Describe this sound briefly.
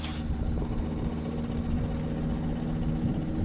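An engine running at a steady speed: a low hum with several steady tones, and no change in pitch.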